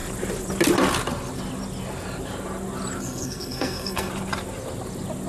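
A loud thump about half a second in, then a few light clicks and a short run of quick, high, falling bird-like chirps, over a low steady hum.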